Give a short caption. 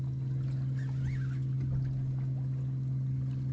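Small boat riding at anchor.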